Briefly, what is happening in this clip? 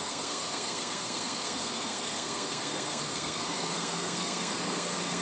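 Diesel engine of a waste collection truck running steadily, driving the hydraulics of its loader crane as the crane lowers its hook onto a recycling bin.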